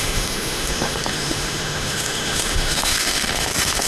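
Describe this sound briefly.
Dry leaf litter and brush rustling and crackling as someone moves through forest undergrowth.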